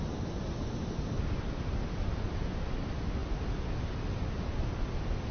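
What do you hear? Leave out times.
Steady pink noise test signal.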